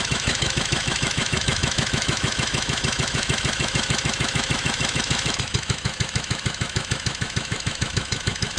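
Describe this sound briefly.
Wolseley WD 8 single-cylinder side-valve petrol stationary engine running steadily with an even, quick beat, running on after its fuel has been turned off.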